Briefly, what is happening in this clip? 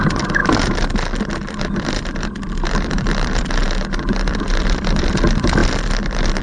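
A bicycle ridden over a rough grass path: a steady rustle and rattle from the tyres and frame, with a few sharp knocks.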